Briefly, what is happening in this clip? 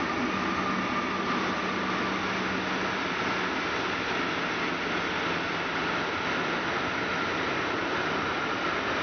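Long freight train of loaded hopper wagons, hauled by two electric locomotives, rolling steadily past with a constant rumble of wheels on rails and a steady high whine above it.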